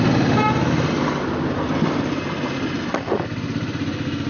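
An engine running steadily with a pulsing low rumble. A brief high beep sounds under half a second in, and two sharp clicks come about two and a half seconds in.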